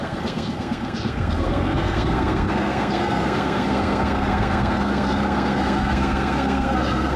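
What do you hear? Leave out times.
Kubota M6040SU tractor's diesel engine working under load as its rear rotary tiller churns wet paddy mud.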